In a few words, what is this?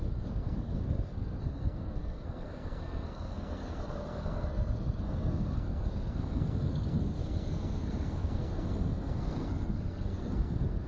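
wind noise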